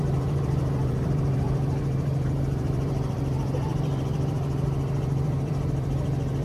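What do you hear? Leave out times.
Steady drone of a Robinson R44 helicopter's piston engine and rotor, heard from inside the cabin in flight.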